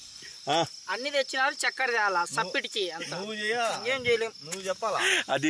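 Crickets chirping steadily, a constant high-pitched trill, with men talking over it from about half a second in.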